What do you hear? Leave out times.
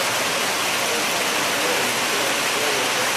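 Steady rain falling on garden conifers, shrubs and lawn: an even hiss of drops.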